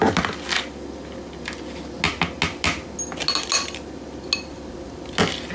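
Light clinks and taps of a wire mesh skimmer against a glass bowl as blanched broccoli florets are tipped into it, several separate knocks a second or so apart.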